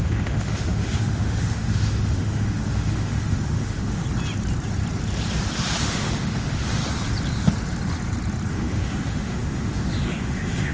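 Open-water background: a steady low rumble with a faint hiss above it, one small click about seven and a half seconds in, and a few faint high chirps near the end.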